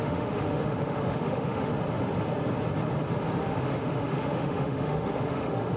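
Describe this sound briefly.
Hot-air balloon propane burner firing.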